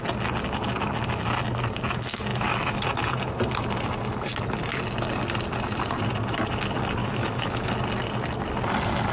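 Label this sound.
clam shells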